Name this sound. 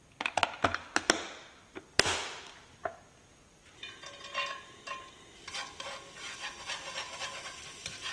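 frying pan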